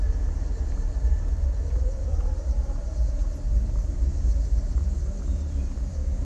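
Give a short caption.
Outdoor street ambience beside a busy road.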